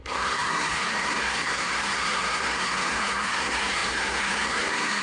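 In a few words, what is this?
blender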